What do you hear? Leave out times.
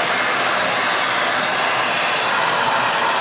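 Gas welding torch flame, a loud steady hissing rush, as a joint in a steel heating pipe is welded.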